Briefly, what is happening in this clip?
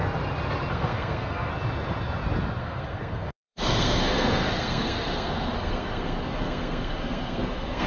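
Wuppertal Schwebebahn suspended monorail train running on its overhead steel rail.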